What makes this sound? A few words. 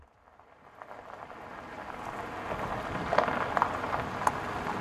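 tyres on gravel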